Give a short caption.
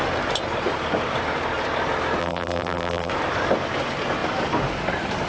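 Steady hum of a running motor vehicle, with a few faint clicks.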